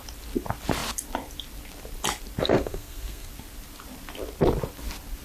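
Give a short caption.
Close-up eating of cannoli: the crisp fried pastry shells crunch and crackle as they are bitten into, between stretches of chewing.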